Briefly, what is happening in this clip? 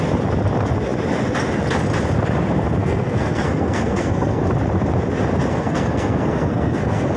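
Express passenger train running at speed, its coach wheels clacking over the rails, heard loud from an open coach door.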